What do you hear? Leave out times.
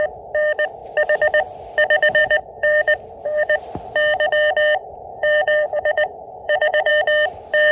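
Morse code (CW) tones from an Elecraft KX2 QRP transceiver, a single steady note keyed on and off over narrow receiver hiss.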